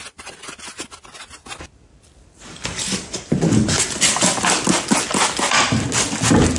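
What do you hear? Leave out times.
A pointed tool scraping caked dirt off a plastic chainsaw cover.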